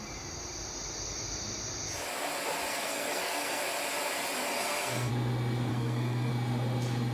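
Room tone: a steady hiss that changes abruptly twice, with a steady low hum coming in about two-thirds of the way through.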